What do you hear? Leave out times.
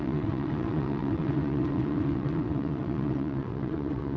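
Ford Ranger pickup's engine at full throttle on a quarter-mile drag pass, heard inside the cab: the revs climb and drop sharply several times as the automatic transmission upshifts.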